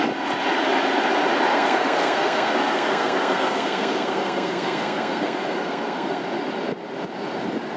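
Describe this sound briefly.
BDZ passenger train running along the line, a steady loud rolling rumble of wheels on rails with some clickety-clack.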